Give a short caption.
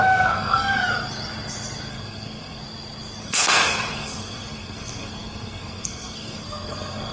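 Steady high insect drone.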